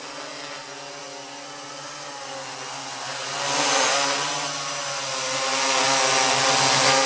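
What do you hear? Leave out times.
Quadcopter's electric motors and propellers buzzing in flight, growing louder as it comes in close. The pitch wavers slightly, and the sound surges briefly a few times.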